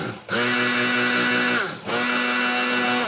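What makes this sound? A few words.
hand blender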